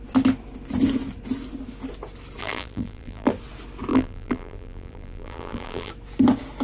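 A cardboard trading-card box being handled on a table: several sharp knocks and taps as it is turned and set down, and a few short rustles as the lid is slid off the box.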